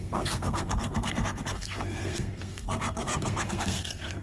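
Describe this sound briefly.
A coin scratching the coating off a paper scratchcard, in quiet, irregular short scrapes.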